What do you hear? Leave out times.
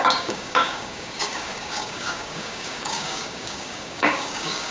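Wooden spoon stirring thickening black sesame porridge in a stainless steel pot: a soft steady scraping.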